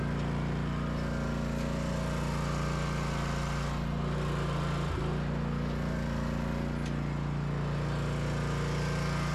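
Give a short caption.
Kawasaki FR651V V-twin engine of a zero-turn riding mower running steadily at an even speed.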